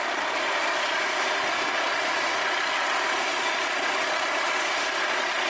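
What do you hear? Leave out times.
Military helicopter hovering and flying low overhead: a steady rotor and turbine drone with a constant whine, unchanging in level throughout.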